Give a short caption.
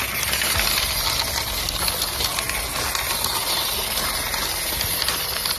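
Scale RC crawler pickup driving over loose gravel, its tyres and drivetrain making a steady crunching, rattling hiss on the stones.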